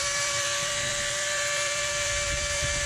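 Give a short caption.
Handheld electric rotary tool running with a steady high whine as a small bit drills into the pipe's head to seat shell inlays.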